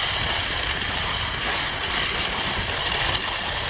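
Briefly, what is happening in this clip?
Ski sliding over groomed, packed snow, picked up by a camera mounted on the ski itself: a steady scraping noise with a low rumble, mixed with wind on the microphone.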